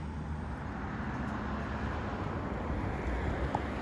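Road traffic running steadily on a nearby road: an even rush of tyre noise with a low engine rumble.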